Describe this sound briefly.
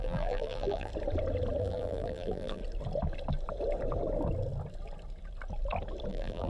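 Muffled underwater sound heard through a camera's waterproof housing: rough water churning and bubbling, swelling and easing unevenly.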